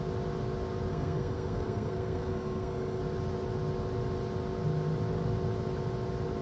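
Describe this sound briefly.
Steady electrical hum and hiss of room tone.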